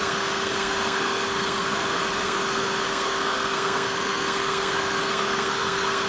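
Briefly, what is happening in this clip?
Wood lathe running steadily with a constant hum, while a lathe knife cuts into a small spinning spindle.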